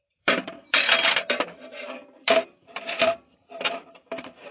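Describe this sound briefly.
Hammer striking a spanner on a nut on a steel implement frame: a string of sharp metal clanks at uneven intervals, each ringing briefly.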